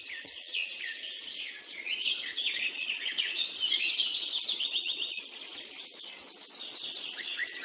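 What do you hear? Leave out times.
Birdsong.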